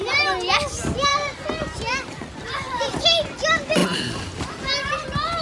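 Young children's high-pitched voices, talking and calling out almost without pause.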